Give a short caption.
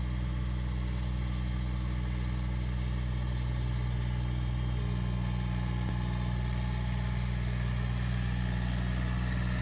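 Massey Ferguson compact tractor's diesel engine running steadily as the tractor drives by with its front loader.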